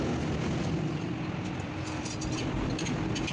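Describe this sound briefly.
Sharp, irregular metallic clinks of a steel bar and tools against the crankshaft and main bearing caps of a truck engine block.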